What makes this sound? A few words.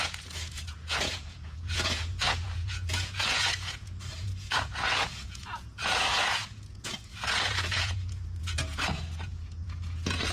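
shovel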